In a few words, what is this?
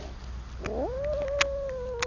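cat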